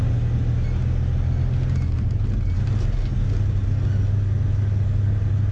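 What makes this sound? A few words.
truck engine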